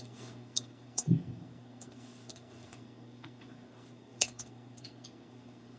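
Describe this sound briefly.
Sparse, irregular computer keyboard keystrokes as an IP address is typed in, single clicks and short clusters over a faint steady hum.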